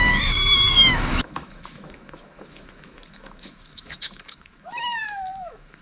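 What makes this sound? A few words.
kitten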